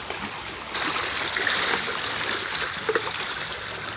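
Shallow sea water lapping and trickling around rocks and the legs of people wading, with small splashes; it gets louder about a second in.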